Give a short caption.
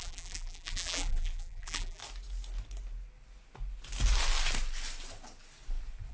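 Foil trading-card pack wrappers crinkling and rustling as packs are handled and torn open.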